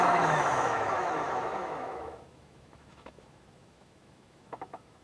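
Electric drill spinning a wooden knife handle clamped in its chuck, its motor winding down with falling pitch after the trigger is released and stopping about two seconds in. A few light clicks follow near the end.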